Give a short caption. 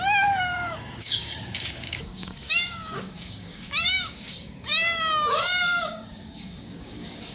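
Hungry stray cat meowing to beg for food.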